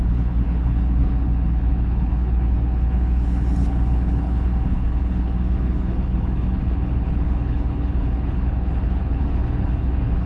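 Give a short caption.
Steady drone of a DFSK Unimo light truck's 1357 cc diesel engine with road and tyre noise, heard from inside the cab while cruising at about 70 km/h and slowly gaining speed.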